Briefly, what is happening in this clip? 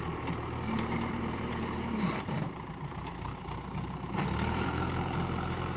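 The diesel engine of a JCB 3DX backhoe loader, running steadily as the machine pushes and levels soil with its front bucket.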